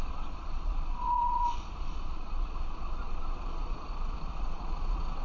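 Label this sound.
air brake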